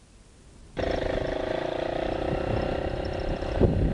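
Gladiator Valentino GP-2 200cc motorcycle engine running as the bike pulls away, heard from the rider's seat. The steady engine note comes in abruptly about a second in, after a faint first second.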